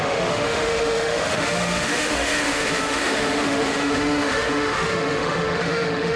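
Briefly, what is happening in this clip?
Three Cracker Box race boats' V8 engines running flat out together as they pass.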